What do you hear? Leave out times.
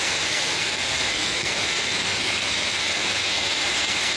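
Steady hiss of falling rain.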